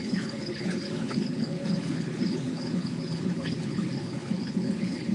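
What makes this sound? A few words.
insect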